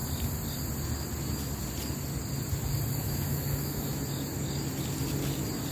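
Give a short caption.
A steady, high-pitched chorus of insects buzzing in late-summer woods.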